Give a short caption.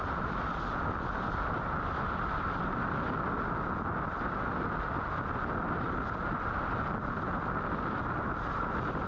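Heavy wind buffeting the microphone, mixed with rushing water from a windsurf board sailing in a storm wind. The noise is loud and steady, with no breaks.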